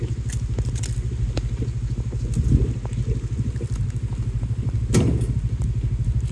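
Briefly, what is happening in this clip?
BigHorn 550 side-by-side UTV's engine running at low revs in low-range four-wheel drive as it eases down a steep, rocky trail.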